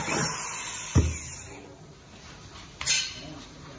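Corded electric hand drill running as it bores through the steel clamp band of a spin-dryer tub, dying away about two seconds in. A sharp knock comes just after a second, and a single sharp click about three seconds in.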